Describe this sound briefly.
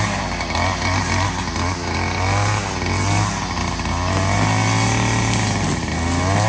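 A small engine running, its pitch rising and falling over and over as it is throttled up and down.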